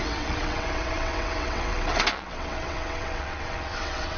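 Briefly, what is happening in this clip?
Side-loader garbage truck's diesel engine running and revving as its automated arm lifts a wheelie bin, tips it into the body and lowers it again.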